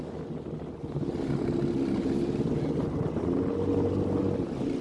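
Jet ski engine running, growing louder about a second in and then holding steady.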